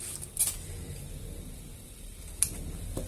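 Light handling of a craft-foam piece being folded in the fingers, with two short sharp clicks about two seconds apart over a low steady room hum.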